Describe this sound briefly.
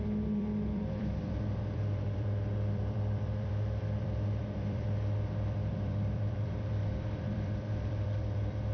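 Claas Arion 530 tractor and its disc mowers running steadily while cutting heavy grass.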